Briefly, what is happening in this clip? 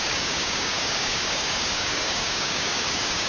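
Loud, steady static hiss that fills the recording, even and unchanging throughout, with no singing or voice to be heard.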